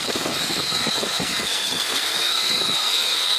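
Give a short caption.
Angle grinder running and cutting into a solid aluminium casting: a high whine over a harsh hiss.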